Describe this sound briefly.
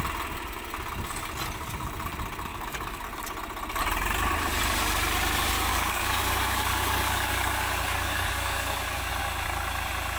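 Swaraj 855 FE tractor's three-cylinder diesel engine running steadily under load while pulling a ridger through tilled soil.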